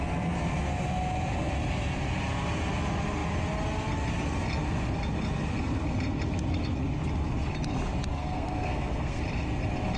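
Race car's four-cylinder engine running hard under load, heard from inside the car, its pitch gently rising and falling with the throttle. Scattered sharp clicks and rattles join in over the second half.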